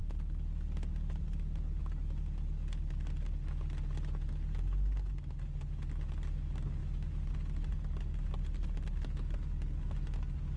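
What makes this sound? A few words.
jeep engine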